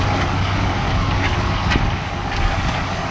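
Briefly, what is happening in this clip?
Tractor diesel engine running steadily under load as it pulls a planter across the field.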